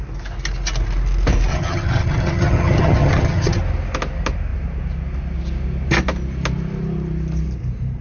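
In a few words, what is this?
car radio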